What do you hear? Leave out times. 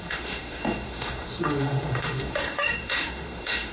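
A wooden spatula tapping and scraping against a plate and the rim of a metal pot as shrimp are pushed into the soup.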